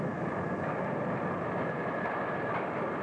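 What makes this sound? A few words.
subway train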